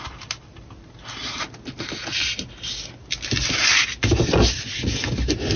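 Paper being folded and smoothed by hand: faint rustling and rubbing of card stock, with a few light clicks and a soft knock about four and a half seconds in.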